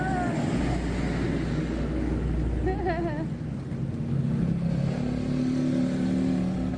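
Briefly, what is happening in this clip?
A motor vehicle's engine running steadily, a low hum that swells and eases, with brief voices over it.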